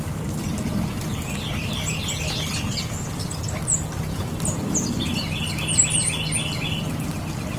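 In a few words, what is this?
songbird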